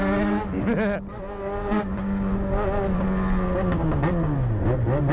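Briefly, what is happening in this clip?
Yamaha XJ6's inline-four engine running loudly under way at steady moderate revs.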